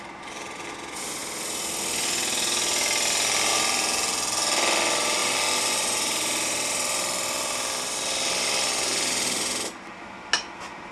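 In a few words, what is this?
wood lathe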